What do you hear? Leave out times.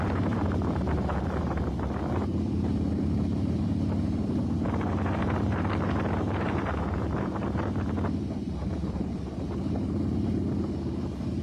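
Motorcycle engine running steadily at cruising speed.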